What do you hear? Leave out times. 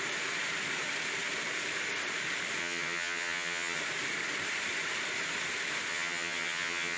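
Waterfall cascading over a rock face onto boulders: a loud, steady rush of falling and splashing water.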